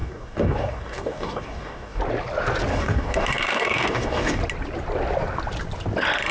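Fishing reel's drag clicking in a rapid run for under a second about halfway through, then a few more clicks near the end, as line is pulled off by a hooked shark. Wind buffets throughout.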